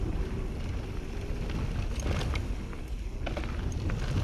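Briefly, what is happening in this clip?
Mountain bike descending a dirt singletrack trail.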